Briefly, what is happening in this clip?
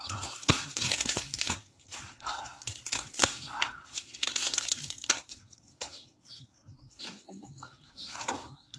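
Old dry wooden ceiling planks being broken up by hand.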